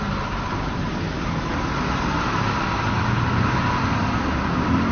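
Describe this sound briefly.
Busy city street traffic.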